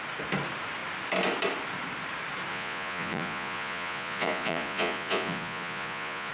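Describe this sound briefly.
Scattered knocks and clatter.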